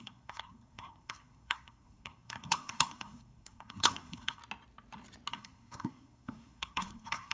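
Quick, irregular plastic clicks and taps as a small plastic scooper is stirred and knocked around inside a plastic toy toilet bowl, with a couple of louder knocks about two and a half and three and a half seconds in.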